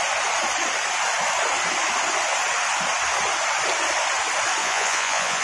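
Heavy rain falling, a steady, even hiss with no let-up.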